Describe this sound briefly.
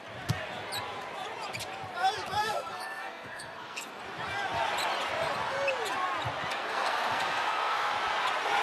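Basketball game in an arena.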